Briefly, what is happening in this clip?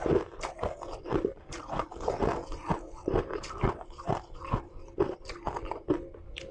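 Close-miked crunching and chewing of shaved ice and ice chunks: a dense, irregular run of sharp crackling bites.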